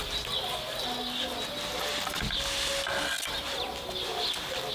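Birds and farm animals calling in the background, with short held calls and chirps. A few sharp clicks and knocks come a little past halfway.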